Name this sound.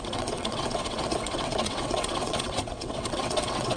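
sewing machine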